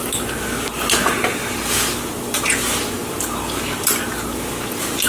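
Close-miked eating sounds of a ripe strawberry being bitten into and chewed: a handful of short, wet clicks and smacks scattered over a steady low room hum.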